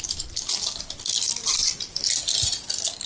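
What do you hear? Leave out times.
Irregular scratching, rustling and clicking handling sounds.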